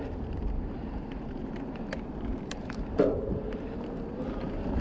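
Electric mountain bike ridden on asphalt: steady low wind and tyre rumble with a few sharp clicks. About three seconds in comes a louder click, then a steady whine that holds to the end.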